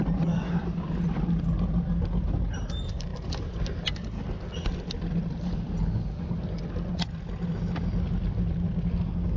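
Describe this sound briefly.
A boat motor humming steadily, with a few light clicks over it.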